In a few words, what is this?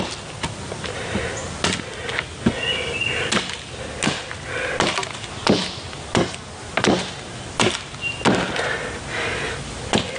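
hatchet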